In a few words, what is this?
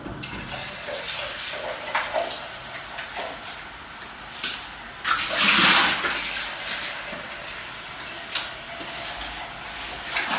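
water tap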